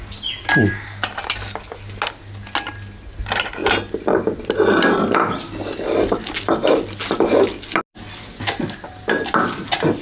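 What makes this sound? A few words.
grinding stone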